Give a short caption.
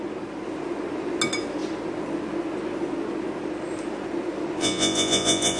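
Metal spoon clinking against glass.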